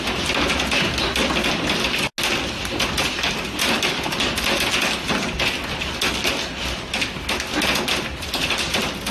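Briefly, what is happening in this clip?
Hailstones pelting a window pane and the yard beyond: a dense, irregular rattle of sharp clicks and taps over a steady hiss of falling hail and rain.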